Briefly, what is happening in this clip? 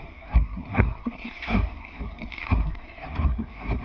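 Wind rumbling unevenly on the microphone of a small sailing dinghy.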